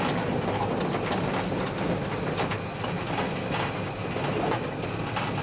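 Hemi-engined International truck driving along a rough dirt track, heard from inside the cab: a steady engine drone with scattered rattles and knocks from the body.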